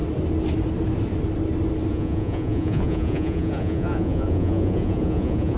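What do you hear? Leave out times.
Tram running along a street, heard from on board: a steady low rumble from the wheels on the rails.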